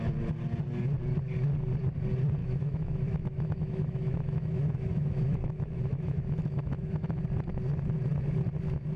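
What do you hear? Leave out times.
Racing stand-up jet ski engine running hard under full load, heard from a camera mounted on the craft, its pitch climbing again and again as the rider powers out of turns, over a constant rush of water and wind.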